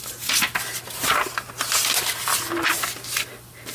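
Glossy magazine pages being turned and smoothed flat by hand: a run of soft, irregular paper rustles and swishes.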